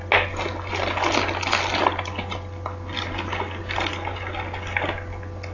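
Brownie mix being shaken out of a plastic bag into a mixing bowl: faint rustling and crinkling of the bag as the powder pours, with one sharp click about a third of a second in.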